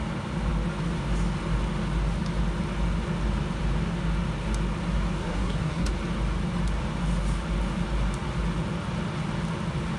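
Steady low rumble with a few faint, scattered crackles from vegetable strips frying in a pan.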